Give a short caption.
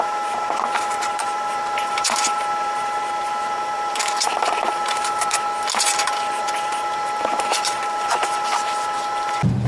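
Oil-bonded casting sand being packed and worked by hand in a wooden moulding flask: scattered taps, knocks and scrapes.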